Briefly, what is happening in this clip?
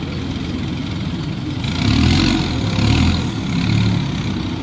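Farm diesel engines running steadily.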